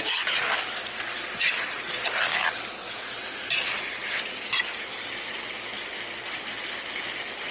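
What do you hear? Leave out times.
Cubes of pork sizzling steadily in a hot wok.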